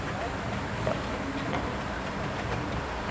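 Steady outdoor background noise with a low hum, wind on the microphone and faint distant voices, and one sharp click a little past the middle.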